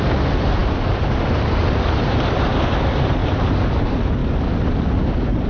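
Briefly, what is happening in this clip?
Dirt bike engine running while riding, with heavy wind rushing over the microphone.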